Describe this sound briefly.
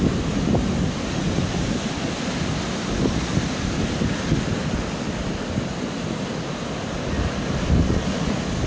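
Sea surf breaking and washing over a rocky shore in a steady wash of noise, with wind buffeting the microphone in low gusts.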